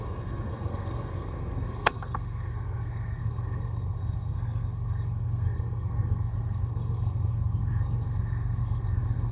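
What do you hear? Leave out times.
GEU-40 diesel-electric locomotive hauling a container train on approach.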